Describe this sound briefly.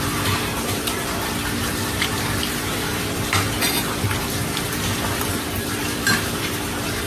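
A metal fork clinking and scraping against a plate while someone eats.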